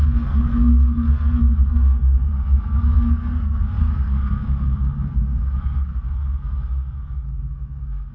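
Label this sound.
boat engine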